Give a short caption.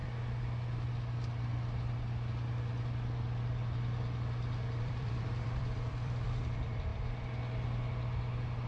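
International 1256 tractor's turbocharged six-cylinder diesel running steadily under load, driving a Schweiss snow blower that is throwing snow.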